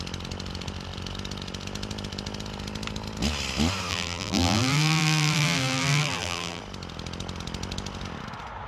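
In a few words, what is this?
chainsaw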